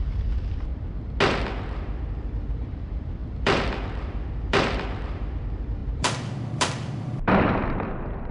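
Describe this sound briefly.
Six sharp bangs, unevenly spaced, each with a brief echoing tail.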